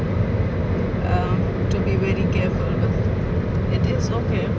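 Car cabin noise at highway cruising speed, about 120 km/h: a steady low rumble of engine and tyres on the road.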